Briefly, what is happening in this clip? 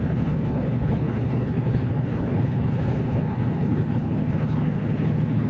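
Running sound inside a JR Central KiHa 75 diesel railcar under way: a steady diesel engine drone over the rumble of wheels on rail, with a faint whine that creeps up in pitch.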